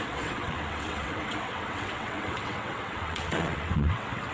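Low steady hum of room noise, then in the last second and a half a few sharp clicks and a dull knock as a metal spoon scoops food from a plate.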